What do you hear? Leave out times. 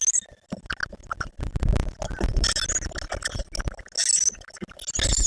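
Grackles feeding at crowded bird feeders: irregular clinks, taps and clicks of beaks and feet on the feeders and spilled seed, with the flutter of wings as birds land and take off.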